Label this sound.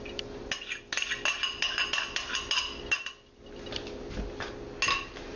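glass dish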